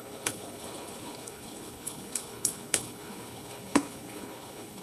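A metal spoon scooping seasoning from a jar, with a handful of short clicks as it knocks against the jar and the table. The loudest click comes about four seconds in. A faint steady hum runs underneath.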